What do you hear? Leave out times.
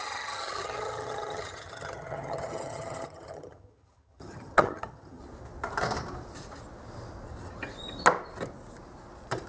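Drill press running with a hole saw cutting into plywood.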